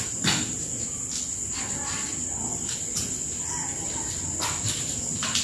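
Chalk tapping and scratching on a blackboard while words are written, heard as faint scattered clicks every second or so, over a steady high-pitched whine.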